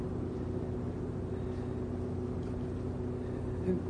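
Steady low mechanical hum with a few constant low tones, like a motor or engine running.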